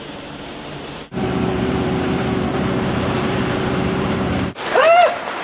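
City bus engine running, heard from inside the cabin as a low steady hum. After a cut about a second in, a louder steady engine drone with a held tone follows. It cuts off about four and a half seconds in, and a short, loud, high-pitched call rises and falls in pitch.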